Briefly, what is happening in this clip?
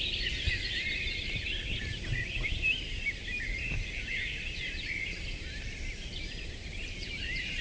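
Chorus of small forest songbirds singing, many overlapping chirps and rapid trills, over a steady hiss.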